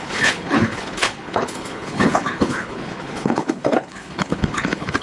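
Plastic containers and glass jars being taken out of a fridge and set down on a hard kitchen countertop: a run of irregular knocks and clatters, the sharpest about a second in and again around three seconds in.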